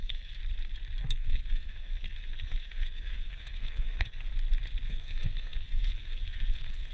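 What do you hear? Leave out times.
GT Outpost Trail mountain bike rolling along a gravel forest track: a steady crackling tyre noise over a low rumble, with scattered small clicks and rattles.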